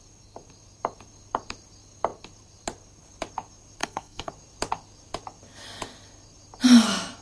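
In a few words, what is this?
footsteps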